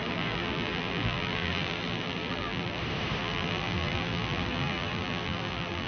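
Surf breaking and washing up a sandy beach: a steady, continuous wash of waves.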